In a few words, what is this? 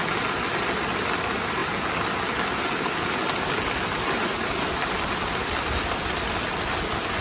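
rain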